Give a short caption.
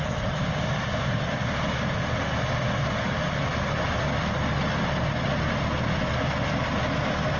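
Maxxi Bimo 102L rice combine harvester running as it cuts and threshes standing rice.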